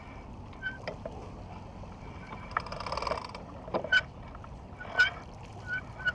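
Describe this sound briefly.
Sailboat under way: a steady rush of wind and water past the hull, with many scattered clicks, knocks and brief squeaks from the rigging and deck gear.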